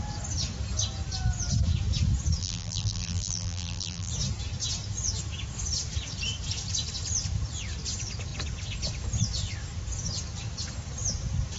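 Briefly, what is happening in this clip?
Many small birds chirping: a dense run of short, high, downward-sweeping chirps with a few brief whistled notes. There are occasional low bumps.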